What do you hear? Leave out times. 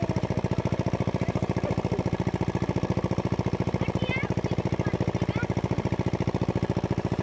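Small stationary pump-set engine driving a tubewell pump, running steadily with a fast, even chugging beat.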